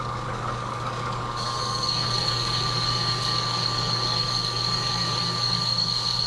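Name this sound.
lathe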